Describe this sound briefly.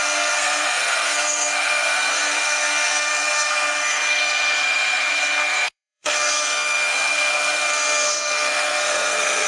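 CNC wood-carving router spindles running at a steady high whine while the bits cut into a wooden furniture leg on the rotary axis, with a constant hiss of cutting. The sound drops out for an instant late on.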